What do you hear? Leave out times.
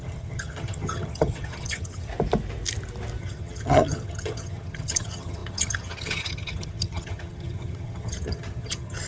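Grilled whole fish being pulled apart by hand and eaten close to the microphone.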